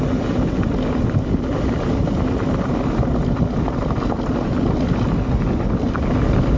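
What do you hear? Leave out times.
Wind buffeting the helmet camera's microphone and tyre rumble from a mountain bike descending a gravel fire road.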